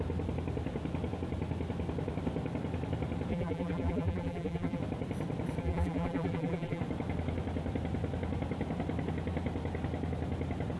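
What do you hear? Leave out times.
Steady low mechanical hum with a fast, even flutter, like a motor running without change.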